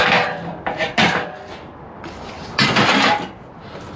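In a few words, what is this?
aluminum scrap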